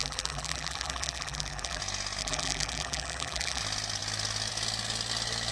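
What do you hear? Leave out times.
Massey Ferguson 240's three-cylinder diesel engine running steadily under heavy load with a knocking diesel clatter as the tractor pulls a disc harrow through the soil.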